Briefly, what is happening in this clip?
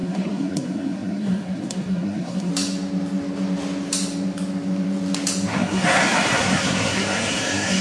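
Food-processing machinery in a tofu plant running with a steady low hum.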